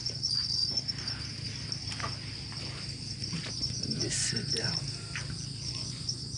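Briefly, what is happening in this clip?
Insects chirping in a steady high trill.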